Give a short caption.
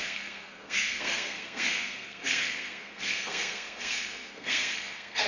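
Karate kata techniques.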